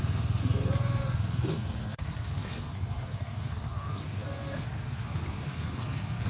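Baby macaque giving short, thin, arched squeaking calls about once a second, over a steady high-pitched drone and a low rumble.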